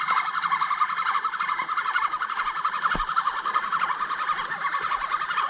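A steady chorus of rapid, overlapping chirping calls from animals in the riverside night, with one soft low knock about three seconds in.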